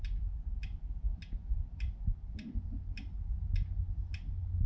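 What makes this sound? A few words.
clock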